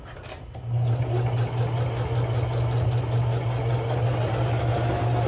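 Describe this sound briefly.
Sewing machine stitching a seam.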